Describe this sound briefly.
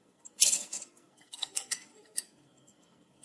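Ice cubes being spooned into a glass mug.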